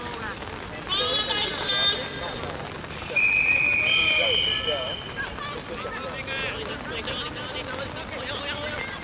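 A referee's whistle blown once about three seconds in, a steady shrill blast of about a second whose pitch steps up just before it stops. Players' shouts come before it, with a constant outdoor hiss underneath.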